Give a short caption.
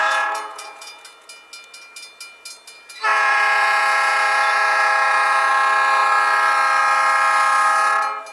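Locomotive's Nathan P3 air horn sounding a grade-crossing signal in five blasts: long, long, short, long, long.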